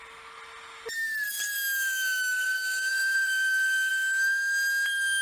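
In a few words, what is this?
rotary tool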